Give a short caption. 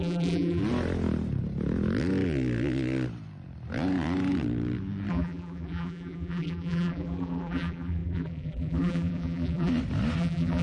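GasGas 450 motocross bike's single-cylinder four-stroke engine revving hard, its pitch rising and falling again and again with throttle and gear changes.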